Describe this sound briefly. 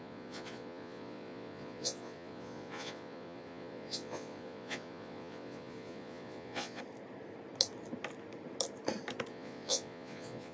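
Scattered light clicks and taps of hands and a small screwdriver working on a laptop's plastic bottom case while its screws are taken out, over a faint steady hum.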